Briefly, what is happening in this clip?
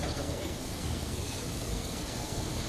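Steady running noise of food-processing plant machinery and conveyors.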